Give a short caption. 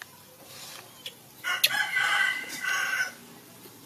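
High-pitched animal calls.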